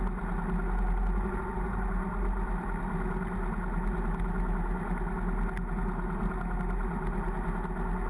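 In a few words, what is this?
motorcycle engine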